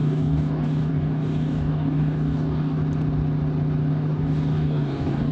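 Up Down Air EGOI dual-motor onboard air compressor running with a steady, loud hum while inflating a tire through an air hose and chuck. The hum wavers briefly near the end.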